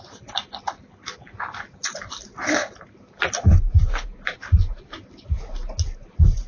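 Close-miked eating sounds: chewing and wet mouth clicks, with a few soft thuds and squishes as a hand kneads rice and curry on a wooden board.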